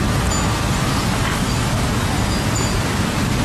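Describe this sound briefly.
Steady low outdoor background rumble with wind on the microphone, and a few faint, short high tones scattered through it.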